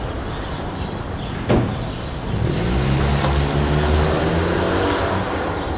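A single sharp thud just under one and a half seconds in, then a Hyundai i30 hatchback's engine running with a low hum that rises slightly in pitch from about two seconds in and fades a little before the end.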